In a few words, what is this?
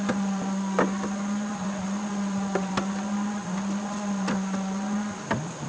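hum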